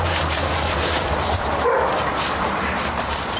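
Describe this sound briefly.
A dog barking.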